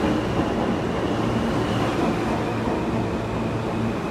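New York City subway J train running past the platform at close range: a steady rumble and rattle of the cars, with a faint high whine throughout.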